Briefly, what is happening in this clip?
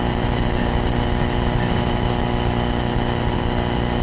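Muffled underwater sound from a submerged action camera: a steady low rumble and hum with a few faint knocks.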